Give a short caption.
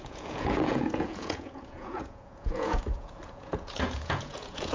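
Unboxing a small 3D printer: cardboard box flaps and foam packing inserts scraping and rustling, a plastic bag crinkling around the printer, and scattered knocks and thunks as things are handled and set down on the table.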